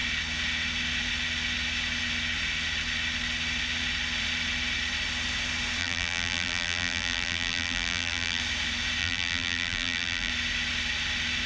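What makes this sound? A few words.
airplane engine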